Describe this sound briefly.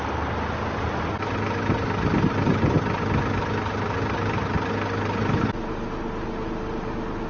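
Truck engine of a road anti-icing agent spreader running steadily at idle, with a few short clattering knocks in the later part.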